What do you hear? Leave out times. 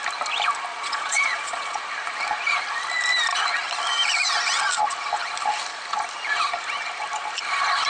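Fast-forwarded recording of workshop tidying: dense, rapid high-pitched chirps and squeaks with quick clicks and clatter of metal parts, thin and without any low end.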